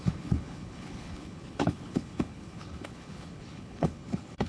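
Hands patting and pressing grass sod down onto bare soil: about ten short thuds in three small groups.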